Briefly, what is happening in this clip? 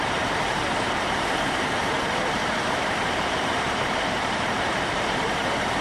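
Diesel locomotive running as it draws slowly toward the platform, a steady even noise throughout.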